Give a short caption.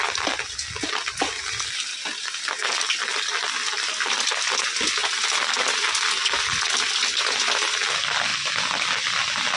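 Steady rain, with many drops ticking on an umbrella close overhead.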